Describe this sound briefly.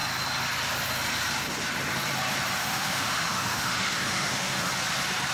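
A real BNSF coal train passing, led by GE ES44C4 and EMD SD70ACe diesel-electric locomotives. There is a steady diesel engine drone with thin high whines over the steady noise of the train.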